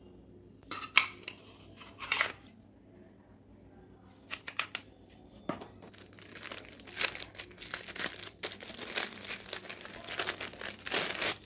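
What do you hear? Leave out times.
Hard plastic parts of a small kitchen cutter clicking and rattling in short bursts as it is handled.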